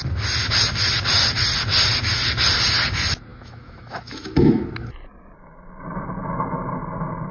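Sanding block rubbed back and forth over dried joint compound on a plaster ceiling, in rhythmic strokes of about two a second, stopping abruptly about three seconds in. A sharp knock follows about a second later, then a fainter, muffled steady noise.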